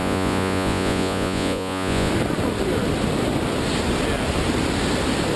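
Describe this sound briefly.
Steady wind rushing over the microphone of a wrist-mounted camera during a tandem parachute descent under an open canopy.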